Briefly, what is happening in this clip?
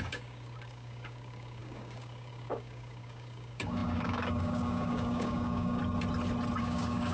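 Twin-tub portable washing machine's wash motor running the wash cycle.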